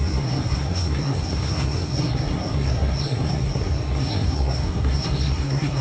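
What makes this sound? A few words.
cricket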